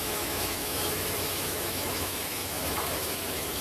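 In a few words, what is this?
background noise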